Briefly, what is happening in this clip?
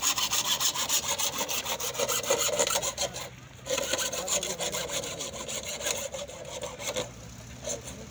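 Hacksaw cutting through a dark plastic drainage pipe with rapid back-and-forth strokes.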